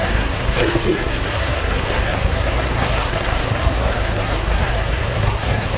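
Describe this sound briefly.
Steady rumble of idling and slow-moving vehicle engines in congested street traffic, heard close up from inside a vehicle.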